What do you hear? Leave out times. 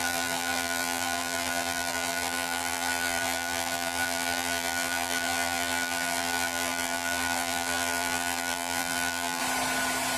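Handheld hair dryer running steadily, a rush of air with a low hum and a higher whine from its motor.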